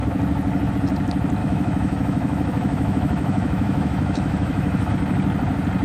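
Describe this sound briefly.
Steady drone of an engine running at a constant speed, with a few faint clicks scattered through it.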